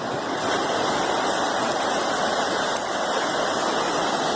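Steady rush of floodwater filling a street, with a classic Volkswagen Beetle ploughing through it and pushing a wave of water ahead.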